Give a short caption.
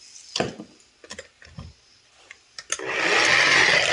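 A few light clicks of a hand pepper mill grinding.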